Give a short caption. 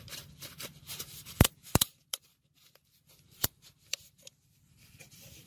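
Thin plastic water bottle and its screw cap being handled: light crinkling and rubbing.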